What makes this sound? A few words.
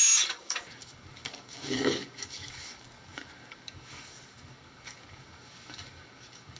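heat gun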